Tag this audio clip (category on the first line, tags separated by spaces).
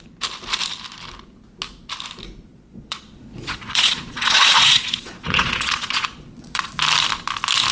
Sound effects > Objects / House appliances
thumb-tacks rattling tub pins plastic-tub rattle shake thumbtacks shaking drawing-pins stationery small-items